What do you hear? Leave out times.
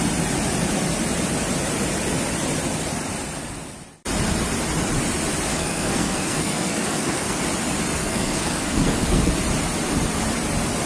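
Waterfall plunging down a rock face into a pool, a steady loud rushing of falling water.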